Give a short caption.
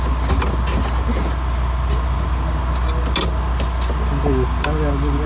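Sharp clicks and knocks of plastic dashboard trim and wiring connectors being handled.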